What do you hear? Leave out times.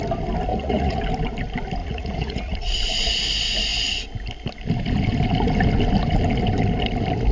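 Scuba diver breathing through a regulator, heard through an underwater camera housing: four short high hisses of inhalation through the demand valve, with the longer low bubbling rumble of exhaled air between them.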